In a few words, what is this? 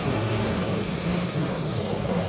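engine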